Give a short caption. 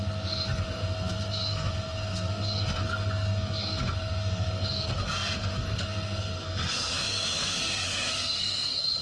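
Haas CNC lathe cutting aluminium under flood coolant: a steady spray hiss and machine hum.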